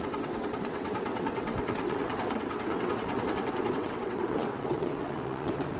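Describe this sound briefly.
Ride-on live steam miniature locomotive and its riding cars running along the track, a steady rapid mechanical clatter.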